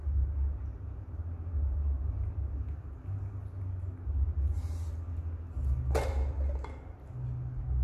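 A low, uneven rumble throughout, with a brief rustle about four and a half seconds in and one sharp clack with a short ring about a second later, as of a hard object knocked or set down.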